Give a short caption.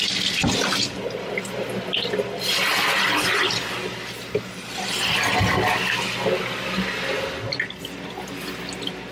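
Kitchen faucet running into a stainless steel sink.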